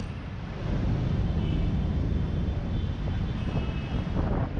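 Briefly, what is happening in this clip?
Engine and road noise of a moving vehicle in city traffic.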